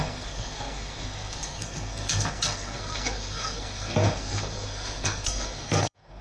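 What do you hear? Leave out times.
A steel ladle clinking and knocking against a steel wok as gravy is stirred.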